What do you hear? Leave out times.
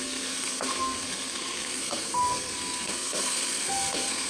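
Cut green beans sizzling in hot oil in a wok, stir-fried over high heat. A metal ladle clinks and scrapes against the wok several times as they are turned.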